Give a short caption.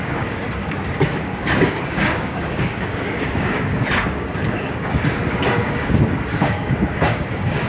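Freight train of covered BCACBM automobile-carrier wagons rolling past at close range. Its wheels make a steady rumble on the rails, broken by irregular clacks over the rail joints.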